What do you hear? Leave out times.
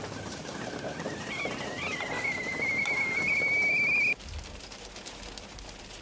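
Kitchen cooking sounds: a steady sizzle of food frying on a stove, changing at each cut.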